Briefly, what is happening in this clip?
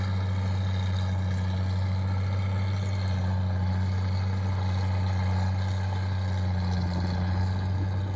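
Small tractor's engine running steadily at a constant pitch while working the field: a continuous low drone with no revving or changes.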